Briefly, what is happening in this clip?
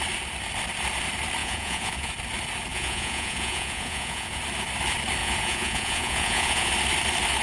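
Motorcycle riding at steady road speed.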